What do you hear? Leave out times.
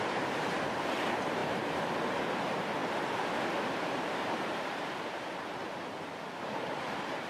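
Caribbean Sea surf breaking on the beach, a continuous wash that swells and eases in three long surges.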